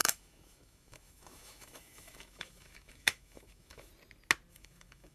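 Sharp clicks and clacks of a plastic multi-disc DVD case and its discs being handled: a quick double click near the start, then single clicks about three and four and a half seconds in, with faint rustling between.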